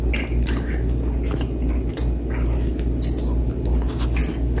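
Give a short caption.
A person faintly chewing a mouthful of habanero cheese.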